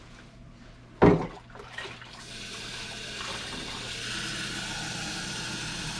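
Kitchen sink faucet running, filling a mug with water; the steady rush starts about two seconds in. Just before it there is a single sharp knock, the loudest sound.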